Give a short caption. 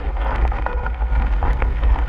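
Mountain bike descending a dirt and gravel track: tyres crunching over loose ground and the bike rattling and knocking over bumps, under a steady heavy rumble of wind on the action camera's microphone.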